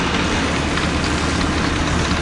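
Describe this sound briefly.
John Deere 7R 330 tractor's six-cylinder diesel running steadily under load in the field, a constant engine drone under a broad rushing hiss.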